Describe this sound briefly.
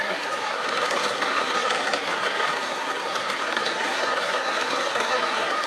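Metal lathe running steadily, with a constant whine from its drive.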